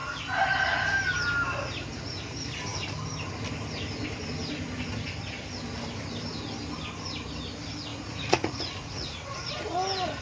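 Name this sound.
animal call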